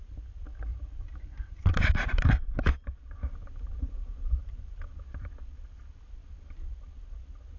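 A hiker with trekking poles walking through tall grass and ferns: scattered footfalls, pole taps and rustles over a steady low rumble. About two seconds in there is a loud, scraping rustle lasting about a second, as vegetation or gear brushes against the body-mounted camera.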